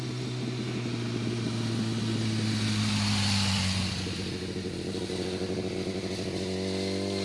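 Sport motorcycle engine at steady throttle passing close by, loudest about three seconds in, then pulling away with the engine note rising near the end as it accelerates into a hairpin bend.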